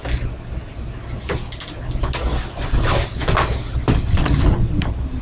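Camera handling noise: irregular clicks, knocks and rustles as the camera is picked up and moved by hand, with the loudest knock near the end.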